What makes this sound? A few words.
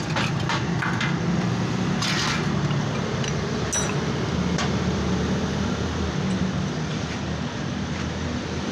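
metal clinks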